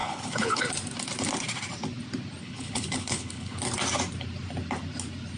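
Kitchen knife cutting a raw fish steak on a wooden cutting board: scattered knocks and taps of the blade against the board as the skin is cut away and the flesh is sliced into pieces, the loudest about three and a half seconds in.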